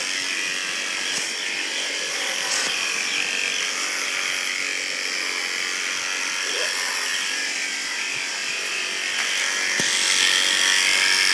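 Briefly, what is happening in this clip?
Electric horse clippers running with a steady buzz as they shear a horse's coat.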